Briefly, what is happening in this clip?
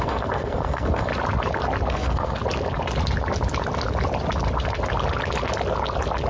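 Thick chicken curry gravy with potatoes boiling in a large kadai: a steady bubbling thick with small pops, over a low hum.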